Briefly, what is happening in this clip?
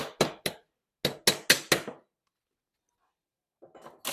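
Sheet lead being dressed to a square with a lead dresser.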